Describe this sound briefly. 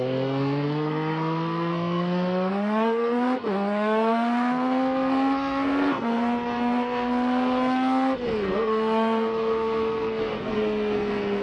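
Yamaha Tracer 900's three-cylinder engine through an Akrapovič full titanium exhaust, heard from the rider's seat and accelerating hard.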